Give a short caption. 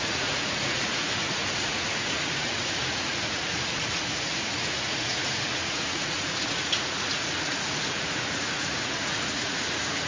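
Steady rain falling, an even hiss of many drops.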